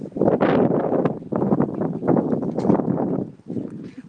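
A pack of raccoons growling and chittering together in a loud, rough, jumbled sound while they jostle for food at a hand, close up. It swells about half a second in and dies down shortly before the end.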